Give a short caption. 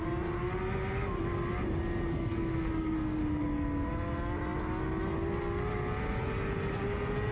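Kawasaki ZX-10 inline-four sportbike engine at racing speed, its pitch climbing through the gears and dropping again under braking several times, over heavy wind rush.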